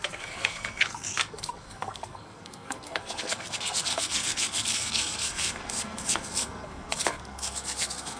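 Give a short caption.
Stiff plastic scrub brush rubbing over a small copper boiler in a bucket of water in quick, scratchy strokes, cleaning off silver-soldering flux residue.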